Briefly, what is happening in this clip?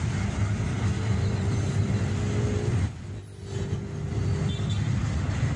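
Freight train's hopper cars rolling past at close range: a steady noise of steel wheels on rail with a low hum underneath, dipping briefly a few times.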